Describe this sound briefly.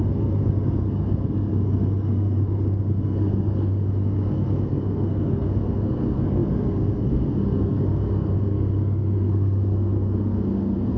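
Cabin sound of a De Havilland Canada Dash 8-400 (Q400) turboprop, its engines and propellers droning steadily.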